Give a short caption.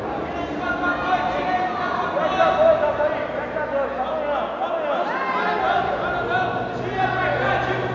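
Several people shouting and calling out over one another in an echoing sports hall, with a few sharp claps or knocks among the voices.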